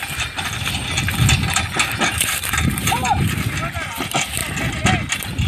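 Pair of Ongole bulls pulling a small two-wheeled giraka cart across a dry stubble field: uneven clatter of hooves and the cart rolling over rough ground, with short high calls a few times in the second half.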